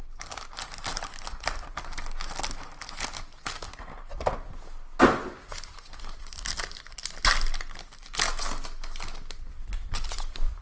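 Trading card box and shiny foil-wrapped card packs being pulled out, handled and torn open: irregular crinkling and ripping, with a few louder tears.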